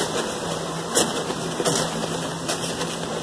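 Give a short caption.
Tissue paper being peeled by hand from the edges of a decoupaged fabric panel: faint, scattered rustles and crinkles.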